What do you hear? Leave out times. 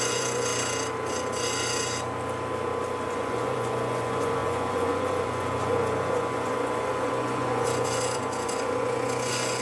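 Lapidary grinding machine running with a steady motor hum while a black opal is pressed against its spinning grinding wheel, adding a grinding noise in spells.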